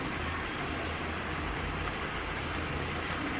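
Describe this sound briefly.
Ground beef sizzling steadily in a hot cast-iron skillet.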